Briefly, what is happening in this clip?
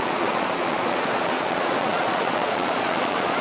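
Creek water rushing over rock ledges and small cascades into rock pools: a steady, unbroken rushing.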